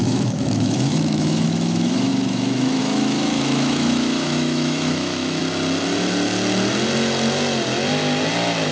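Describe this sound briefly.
Pro Mod pulling tractor's engine revving hard while hooked to the pulling sled.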